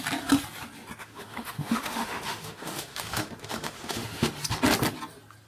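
A cardboard kit box being opened by hand and its plastic-wrapped parts and manual handled: an irregular run of rustles, scrapes and crinkles that stops near the end.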